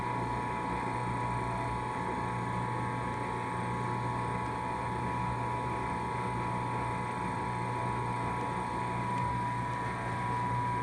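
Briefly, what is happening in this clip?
Electric dough mixer running with a steady motor hum as it churns buckwheat flour for soba noodles.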